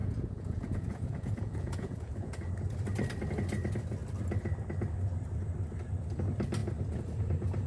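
Golf cart moving along a paved path: a steady low rumble of the ride, with scattered small clicks and rattles.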